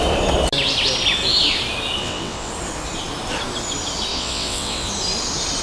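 Woodland birds singing: a few quick falling whistles about a second in, then high, thin chirps and trills. Before that, a low rustling noise of walking cuts off abruptly.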